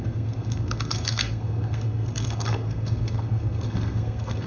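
Crisp crunching of a hollow, sugar-coated fried pastry snack being bitten and chewed, in two main bursts of crackles about a second apart, over a steady low hum.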